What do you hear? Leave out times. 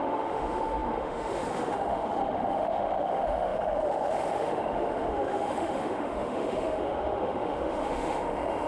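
Electric motors and gear trains of 1/10-scale RC crawler trucks whining as they churn through thick mud, the pitch drifting up and down with the throttle, with a few faint clicks.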